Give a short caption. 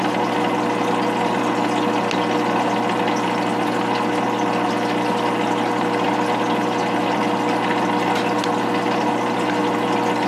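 Aquarium filter running: a steady hum with water noise.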